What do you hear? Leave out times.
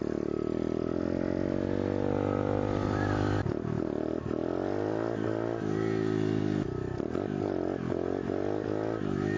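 Pit bike engine running as it is ridden along a street, its pitch climbing and falling several times as the throttle is opened and closed.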